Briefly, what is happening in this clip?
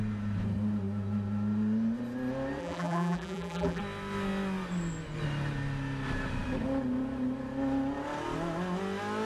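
Ferrari 458 GT3's V8 heard from inside the cockpit under hard acceleration: the revs dip and rise in the low gears.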